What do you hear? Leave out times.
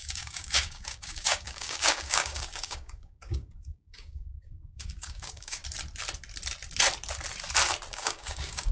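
Trading-card pack wrappers being torn open and crinkled, with cards handled, in irregular bursts of rustling and crackling separated by short pauses.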